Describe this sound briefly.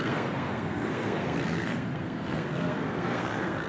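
Several racing quad (ATV) engines revving hard together, their pitch repeatedly rising and falling with the throttle as they race over the dirt jumps; loud and continuous.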